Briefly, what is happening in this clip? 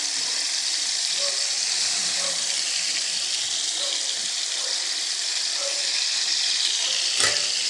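Marinated chicken livers and gizzards sizzling as they fry in hot oil in a pan.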